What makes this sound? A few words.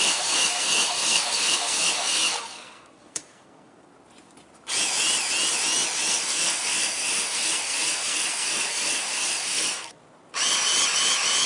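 grease gun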